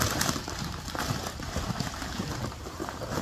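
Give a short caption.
Dry maple leaves rustling and crackling as they are emptied from a riding mower's grass-catcher into a paper yard-waste bag, in two long bouts with a short pause between them.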